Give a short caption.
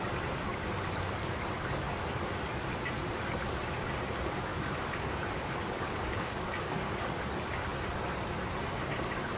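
Steady rain falling, an even hiss with scattered individual drops ticking through it.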